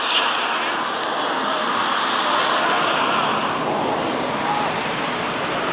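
Steady rushing wind noise on the microphone, with faint shouts from players on the field.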